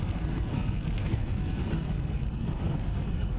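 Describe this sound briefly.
Steady cabin noise inside a Boeing 757 airliner in flight on approach: engine and airflow rumble, heaviest in the low end, holding an even level throughout.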